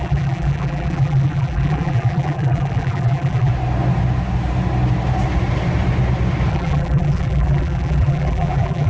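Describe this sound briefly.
Dubai Metro driverless train running at speed on elevated track, heard from inside the car: a steady low rumbling hum.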